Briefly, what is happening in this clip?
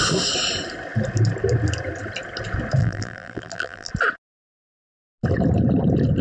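Underwater scuba breathing.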